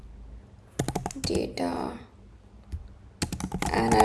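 Typing on a computer keyboard: two short runs of key clicks, about a second in and again near the end.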